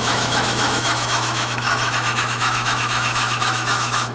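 Hand wire brush scrubbing a freshly TIG-welded aluminum plate in quick back-and-forth strokes, making a steady scratchy rasp that stops about four seconds in. The weld area is being cleaned before a touch-up welding pass.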